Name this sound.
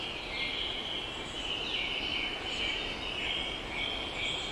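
birds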